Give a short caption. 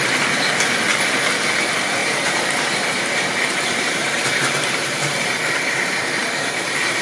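Model railway goods train running on sectional track: a steady rattling clatter of wagon wheels over the rails and joints, with the small electric motor of the locomotive.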